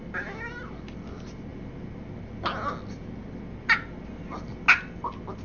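Boston Terrier vocalizing while begging for food: a short gliding whine near the start, then three short, sharper vocal sounds about a second apart, the later ones louder.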